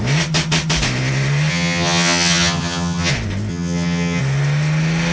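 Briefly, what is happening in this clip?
Turbocharged BMW E46 330ci's M54 straight-six accelerating hard, heard from inside the cabin. The engine rises in pitch through several pulls and drops sharply at each gear change, with a hiss over the top during some of the pulls. It is running on a fresh tune for its new PMAS mass air flow sensor.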